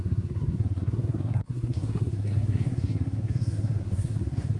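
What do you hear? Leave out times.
Low, steady rumble of a small engine running.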